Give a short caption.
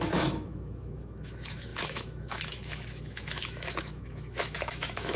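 Paper butter-stick wrappers crinkling and rustling as sticks of butter are unwrapped by hand, in irregular bursts with a few louder knocks now and then.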